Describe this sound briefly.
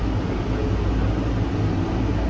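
Automated cable-hauled airport people-mover train running along its guideway, heard from inside the car as a steady low rumble with a faint hum.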